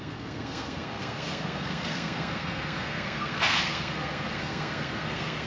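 Steady hum of distant road traffic, with a brief hiss about three and a half seconds in.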